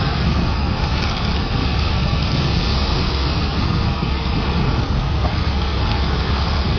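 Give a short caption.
Wind buffeting the microphone over the steady running of a motorbike riding along a road.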